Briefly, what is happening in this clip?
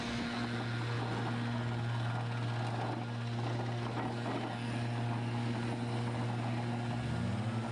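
Commercial lawn mower's engine running steadily at working speed, close up.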